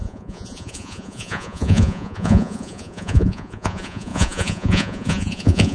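A bunch of keys jangling on a ring and clicking against a door's deadbolt lock and handle as the door is unlocked, with a few low knocks from handling.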